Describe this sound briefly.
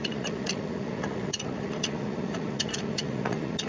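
An engine running steadily in the background, with scattered light metallic clicks from a wrench being handled on a truck's air fittings.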